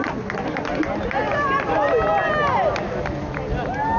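Several voices shouting and calling out across an outdoor soccer field, overlapping, with a few sharp clicks in between. It gets somewhat quieter near the end.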